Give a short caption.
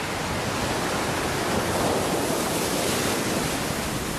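Ocean surf: waves breaking and washing up over the sand in a steady rush that swells and falls.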